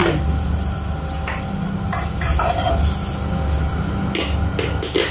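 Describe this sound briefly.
Kitchen clatter.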